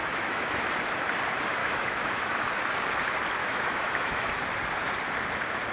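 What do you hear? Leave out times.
Mountain stream rushing over rocks and small cascades, a steady wash of water.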